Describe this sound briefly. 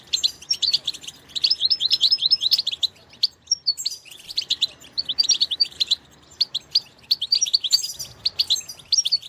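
European goldfinch singing.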